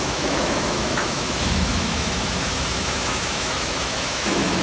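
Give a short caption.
CNC vertical machining center cutting steel under flood coolant: a steady hiss of coolant spray over the spindle and cutting noise. The noise swells and eases in stretches as the cutter works.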